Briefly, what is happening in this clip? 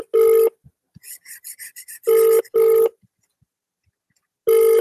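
Phone ringing with an incoming call in a double-ring pattern: two short rings.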